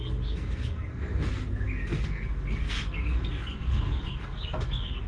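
Birds chirping: a run of short, high twittering calls that come thickest near the middle, over a steady low rumble.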